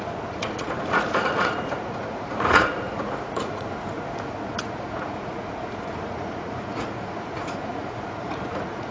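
A budgerigar bathing in a dish of wet leafy greens: rustling wing flutters and leaf splashes in bursts, the loudest about two and a half seconds in, then only scattered small clicks and taps.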